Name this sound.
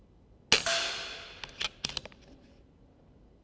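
air rifle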